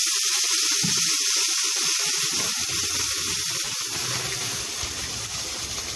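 Red guajillo chile sauce sizzling and spattering in a hot, lightly oiled frying pan. The hiss is loudest at the start and slowly dies down.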